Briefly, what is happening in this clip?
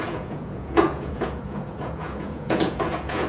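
Plastic jerry cans and a measuring cylinder being handled on a wooden desk: irregular knocks and clunks.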